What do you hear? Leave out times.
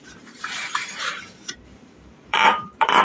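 Glass goblets and a serving plate set down on a marble countertop.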